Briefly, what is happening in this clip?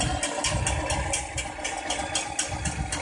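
Scale RC Hino 700 dump truck's electric motor and gearbox whirring under load as it crawls through mud, with rapid clicking and rattling from the drivetrain and surges of low rumble.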